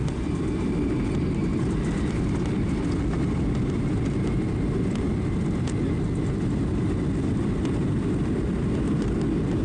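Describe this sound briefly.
Steady, loud, low rumble inside a Boeing 757-300's cabin during the landing rollout: engine and airflow noise with the rumble of the wheels on the runway.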